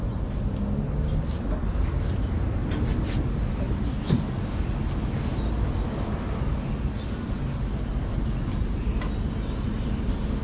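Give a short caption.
Outdoor backyard ambience.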